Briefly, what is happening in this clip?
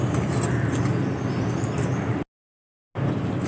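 Soft, faint squishing of hands kneading a mashed corn and potato dough in a steel bowl, over a steady low hum.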